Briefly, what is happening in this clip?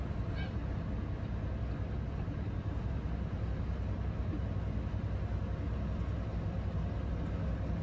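Kenworth semi truck's diesel engine and road noise heard from inside the cab while cruising on the highway: a steady low drone.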